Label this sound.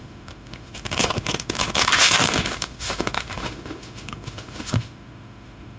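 foil wrapper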